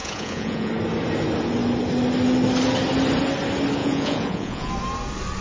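Excavator working: a loud, noisy machine rumble with a whine that slowly rises in pitch, then a second, higher whine that also rises begins about four and a half seconds in.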